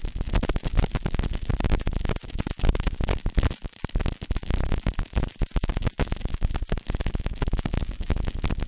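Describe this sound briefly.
Harsh noise wall: a loud, dense wall of distorted static noise that never changes in character, heaviest in the low end and broken by many momentary dropouts.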